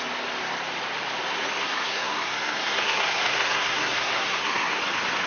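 Steady street traffic noise with vehicle engines running, growing gradually louder, and one brief sharp sound near the end.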